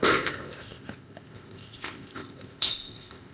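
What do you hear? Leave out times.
Hands handling small plastic toys and their packaging: separate bouts of crinkling, clicking and tearing.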